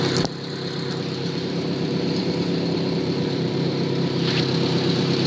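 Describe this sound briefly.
Off-road 4x4's engine running at low revs, its pitch shifting a little.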